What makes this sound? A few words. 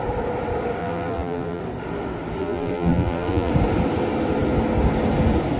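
tractor engine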